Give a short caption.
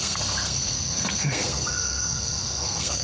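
Steady high-pitched insect chorus outdoors.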